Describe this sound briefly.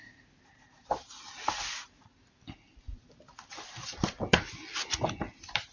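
Glossy pages of a large illustrated hardcover book being turned by hand.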